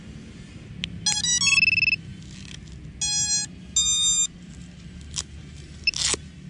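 FPV freestyle quadcopter's ESCs sounding their power-on tune through the brushless motors as the LiPo battery is plugged in: a quick rising run of tones about one and a half seconds in, then two longer beeps as the ESCs arm. A sharp click near the end.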